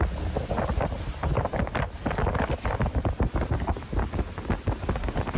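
Gusty wind buffeting the microphone in rapid, irregular low thumps over a steady rush of wind.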